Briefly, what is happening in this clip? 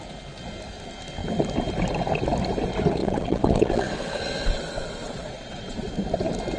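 Scuba breathing through a regulator, heard underwater from inside a camera housing.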